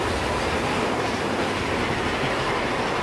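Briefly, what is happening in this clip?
Big Thunder Mountain Railroad's mine-train roller coaster running along its track, heard from on board.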